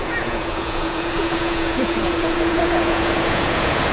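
Twin-engine jet airliner climbing away after takeoff: its engines make a steady broad rush of noise with a low steady hum under it. Faint high ticks repeat every third of a second or so. About two and a half seconds in, the sound changes to a steadier, hissier noise with a thin high whine.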